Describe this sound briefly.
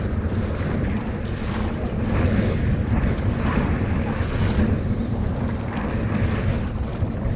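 Wind buffeting the microphone: a loud, rough rumble that goes on without a break.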